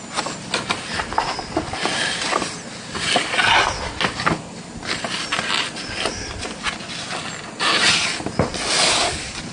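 Stiff paper and a book being handled on a wooden table by a gloved hand: soft rustles and small taps, with longer sliding swishes about three and a half seconds in and again near the end.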